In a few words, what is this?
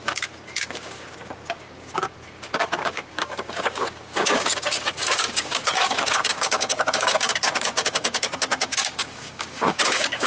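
cable handling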